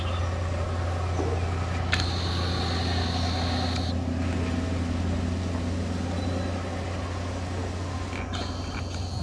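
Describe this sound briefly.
Diesel locomotive hauling a passenger train away.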